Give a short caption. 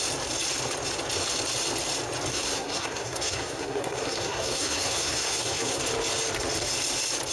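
Steady road and wind noise inside a moving car's cabin, tyres hissing on a wet highway.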